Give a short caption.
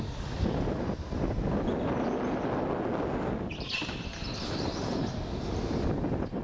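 Go-kart running at racing speed, engine noise and wind rushing over the kart-mounted camera's microphone throughout, with short high-pitched squeals several times as the tyres slide through the corners on the concrete track.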